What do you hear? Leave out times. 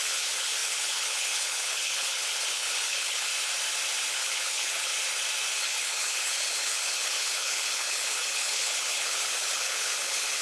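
Festool track saw cutting along a walnut slab, its motor running steadily under load.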